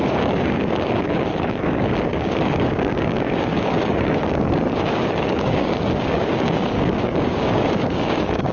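Wind blowing on the camera microphone: a loud, steady, deep rush that never lets up.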